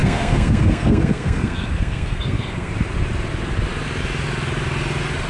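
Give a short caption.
Wind buffets the microphone in gusts.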